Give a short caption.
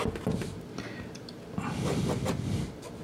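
Soft pastel stick scraping across Sennelier La Carte pastel card in many short, quick strokes in clusters.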